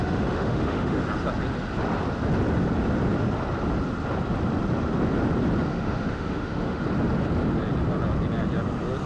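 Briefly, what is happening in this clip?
Steady wind rush on the microphone of a camera carried on a moving motorcycle, blended with the drone of engine and tyre noise in traffic.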